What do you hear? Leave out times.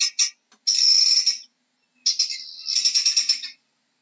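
Helmeted guinea fowl calling.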